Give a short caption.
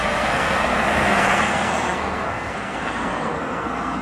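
Cars driving slowly out of a junction.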